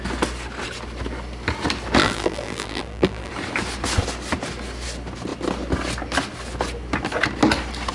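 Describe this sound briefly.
Cardboard product box being handled: scattered light rustles, scrapes and taps.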